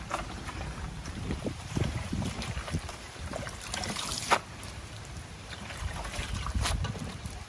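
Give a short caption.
Water splashing and dripping as leafy greens are washed by hand in a metal basin and lifted, dripping, into a plastic colander.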